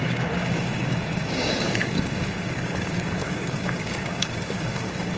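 Sichuan red-broth hotpot boiling steadily on the table, with a few faint clicks of utensils.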